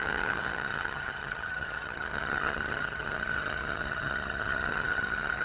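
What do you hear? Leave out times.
Go-kart engine running under the driver's throttle, its pitch rising and falling again and again through the corners, heard from an onboard camera on the kart.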